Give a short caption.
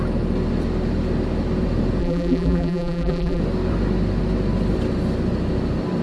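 Steady cabin noise inside an Airbus A320neo taxiing slowly toward its stand.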